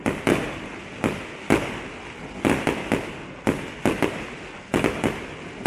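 Fireworks display: aerial shells bursting in a rapid, irregular run of sharp bangs, two or three a second, each trailing off in an echo.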